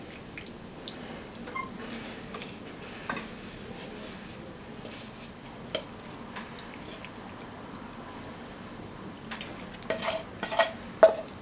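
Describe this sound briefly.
A frying pan and spatula knocking, scraping and clinking against a ceramic bowl as stir-fry is served out, in irregular knocks.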